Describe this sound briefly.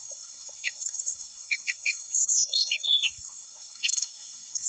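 Brown-chested jungle flycatcher (sikatan rimba dada coklat) singing: bursts of varied short chirps, clear whistled notes and fast trills, with short pauses between phrases.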